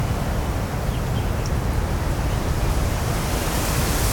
Changhua County, Taiwan - At the beach
The sound of the wind, Cold weather, Birds sound, Windy, Zoom H6